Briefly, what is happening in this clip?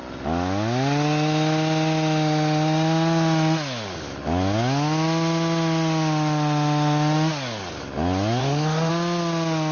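McCulloch Mac 3200 two-stroke chainsaw revved in four quick blips of the throttle.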